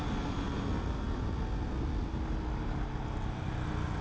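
Yamaha R15 V4's single-cylinder engine running as the bike is ridden and eased off after a full-throttle run. Heavy wind rush covers the microphone, and the engine note drops lower near the end.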